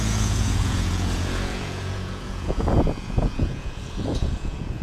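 A motorcycle engine passing close by, its pitch falling slightly as it goes by, fading after about two and a half seconds. After that come irregular low buffeting thumps on the microphone.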